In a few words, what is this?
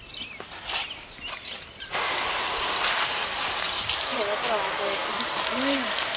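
garden hose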